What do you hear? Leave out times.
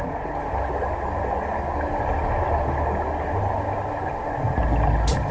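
Scuba diver's breathing heard underwater.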